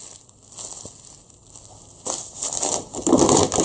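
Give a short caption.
Plastic food packets crinkling and rustling as they are handled.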